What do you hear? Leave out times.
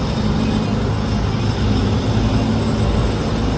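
Steady outdoor street ambience with a low, even rumble of motor vehicles.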